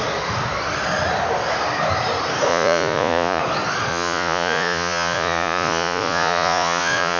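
Several electric RC off-road cars racing together: overlapping high motor whines that rise and fall as the cars accelerate and brake, over a steady hiss.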